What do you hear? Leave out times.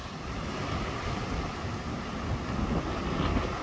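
Rough storm sea.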